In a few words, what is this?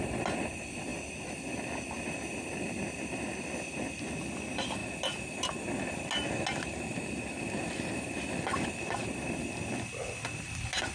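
spoon and pan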